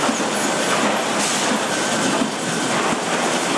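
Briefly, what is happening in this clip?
Lumber grading line running: chain conveyors and rollers carrying boards sideways, making a loud, steady, dense rattle of chains and boards.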